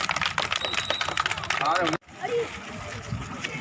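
Crowd of people talking over one another at an outdoor gathering, with many sharp clicks among the voices; the sound cuts off abruptly about two seconds in and comes back as quieter, scattered voices.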